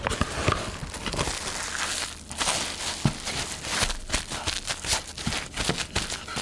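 Plastic cling wrap crinkling and crackling as hands press and smooth it tight around a sandwich, a dense run of small crackles with a brief lull about two seconds in.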